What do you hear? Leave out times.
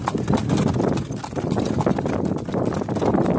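A horse's hooves clip-clop steadily on a paved road as it pulls a cart, over a steady rumble of the cart rolling.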